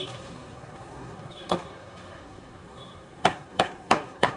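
Metal spatulas striking a flat griddle as chicken shawarma filling is chopped fine. There is one strike about one and a half seconds in, then a quick, even rhythm of about three strikes a second from about three and a half seconds in.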